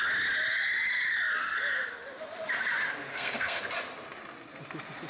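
Electric go-kart's tyres squealing as it slides sideways across paving stones: one long squeal for about two seconds, a shorter one about two and a half seconds in, then a few sharp ticks.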